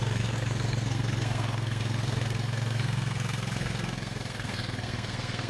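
An engine idling steadily with a low, even throb, easing off slightly about three and a half seconds in.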